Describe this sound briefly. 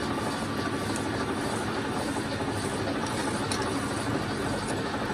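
Metal lathe running steadily, with a hand file stroked over the spinning steel truck balance-rod bush pin to finish it.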